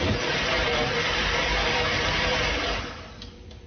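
Electric countertop blender running on grated coconut and water for about three seconds, then switched off.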